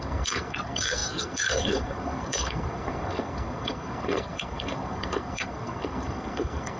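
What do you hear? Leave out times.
Close-up eating sounds: chewing and wet mouth clicks, faint.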